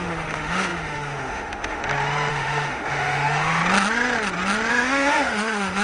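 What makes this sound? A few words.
engine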